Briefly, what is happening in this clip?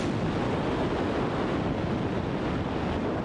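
Loud, steady wind rush of tandem skydiving freefall, buffeting the microphone of a handheld camera.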